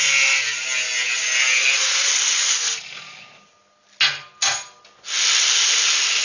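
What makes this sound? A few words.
angle grinder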